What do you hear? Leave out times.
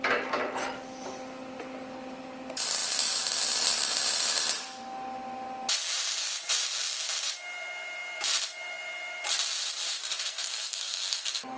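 Steel fabrication noises in quick succession: a scribe scratching on steel and metal parts scraping and knocking together as they are fitted.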